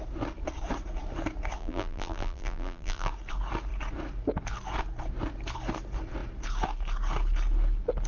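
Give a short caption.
Crunching and chewing of frosty blue ice chunks bitten off a large block.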